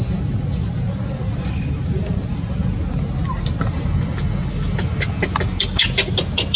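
Baby macaque crying: a rapid run of short, sharp high-pitched squeals starting a little after four and a half seconds in, ending in a longer rising-and-falling screech near the end. A steady low rumble sits underneath.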